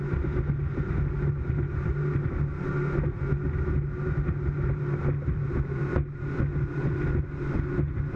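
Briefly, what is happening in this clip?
Speedboat running fast at a steady speed: a constant engine drone under rushing wind and water noise, with no rise or fall in engine pitch.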